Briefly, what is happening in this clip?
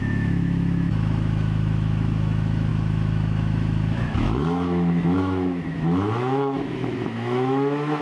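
2003 Mini Cooper S (R53) supercharged 1.6-litre four-cylinder running through a freshly fitted Direnza cat-back exhaust, with a bassy growl.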